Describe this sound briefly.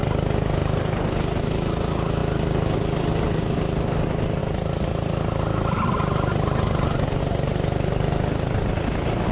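Small kart engine running continuously, its pitch rising and falling as the throttle is worked.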